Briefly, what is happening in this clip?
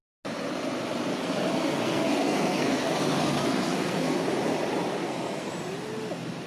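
A passing vehicle.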